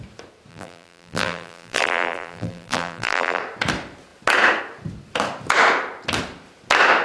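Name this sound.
body percussion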